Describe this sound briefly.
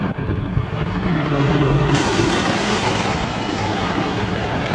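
Canadair CL-215 water bomber's twin piston engines and propellers droning as it approaches low.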